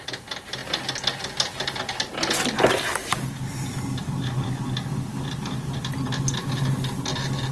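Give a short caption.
Metal lathe carriage and apron handwheel being cranked by hand, the gearing clicking and rattling, while the newly tightened adjustment is tested for drag and play.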